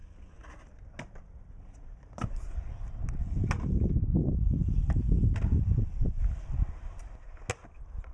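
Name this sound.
scooter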